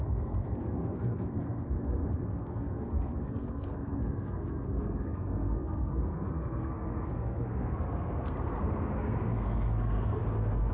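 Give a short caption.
Steady low rumble of road traffic.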